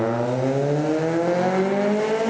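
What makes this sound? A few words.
car engine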